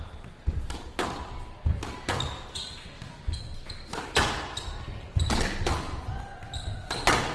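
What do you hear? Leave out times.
A long squash rally.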